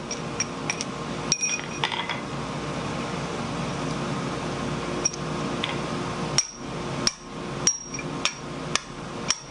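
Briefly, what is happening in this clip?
Hand hammer striking a punch and drift through red-hot steel on an anvil, punching the hole of a bottle opener.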